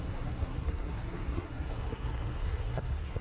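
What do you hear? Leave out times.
Honda XRE 190 single-cylinder motorcycle engine running at a steady cruise, mixed with rough wind noise on the handlebar camera's microphone.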